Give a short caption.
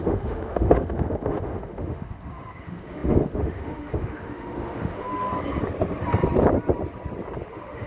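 A small passenger vehicle running slowly, heard from inside.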